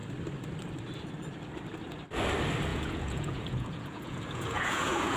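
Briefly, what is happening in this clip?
Motor vehicles passing on a road.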